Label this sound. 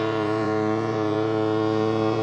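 ship horn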